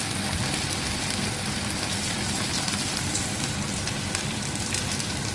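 Gochujang red pepper paste with garlic sizzling in a hot nonstick frying pan: a steady hiss with faint scattered crackles.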